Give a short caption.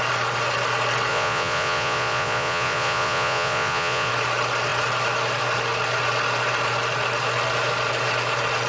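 Early 20th-century watchmaker's pinion cutting engine running steadily with no work in it, not cutting a pinion: a constant hum with many steady tones from its drive and spindles.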